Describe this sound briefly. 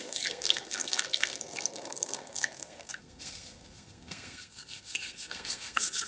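Toothbrush bristles scrubbing an antique metal powder box coated in tooth powder and detergent, in several bouts separated by short breaks.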